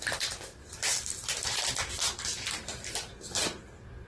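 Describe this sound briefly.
Foil candy wrapper being torn and crinkled open by hand around a small chocolate egg, a run of quick irregular rustles and tears.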